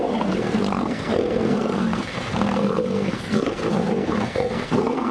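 Two male lions fighting, roaring at each other in a near-continuous run of loud calls with only brief breaks.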